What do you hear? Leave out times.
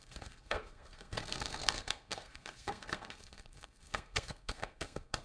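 A deck of oracle cards shuffled by hand: quick, irregular papery flicks and clicks of cards slipping against each other.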